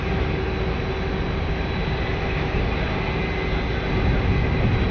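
Fire trucks' diesel engines and pumps running steadily while supplying the hose lines: a continuous low rumble with a constant hum.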